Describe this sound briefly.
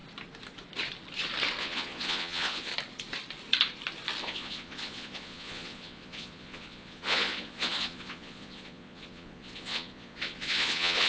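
Plastic sheeting and wrappings crinkling and rustling in irregular bursts as gloved hands pull and crush them.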